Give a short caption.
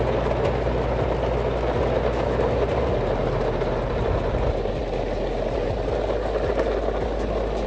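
A vehicle engine running steadily under a dense, rough rumble; its low drone shifts in pitch a couple of times.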